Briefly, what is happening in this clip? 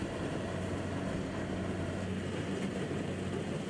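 Rice combine harvester running steadily: a constant engine hum with an even wash of machinery noise over it.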